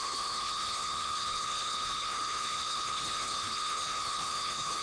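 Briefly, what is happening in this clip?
Brushless motors and propellers of a 3.5-inch FPV quadcopter whining steadily in flight, picked up by its onboard camera, over a hiss of rushing air.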